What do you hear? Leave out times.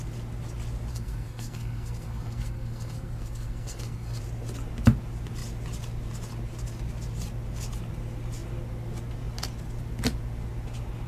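2019 Topps baseball cards being flipped through one by one in the hands: faint card-on-card sliding with light ticks over a steady low hum.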